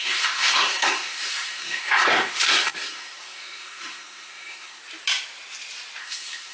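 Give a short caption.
Kitchen handling sounds.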